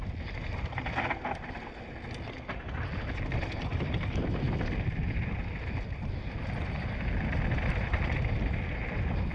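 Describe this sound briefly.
Mountain bike riding fast down a dirt and gravel trail: steady wind rush on the camera microphone over the noise of tyres on loose stones and the bike's rattle.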